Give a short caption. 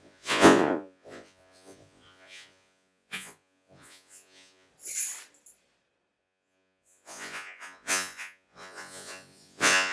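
Irregular knocks, clicks and clinks of small hard objects being picked up, moved and rummaged through, with short rustles in between.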